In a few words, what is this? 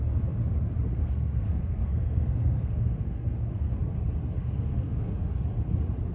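diesel locomotive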